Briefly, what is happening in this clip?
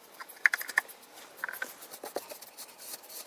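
Sporadic light taps, knocks and scrapes of hand work: a wooden pestle striking plant matter on a stone slab and paint brushes stroking an earth wall.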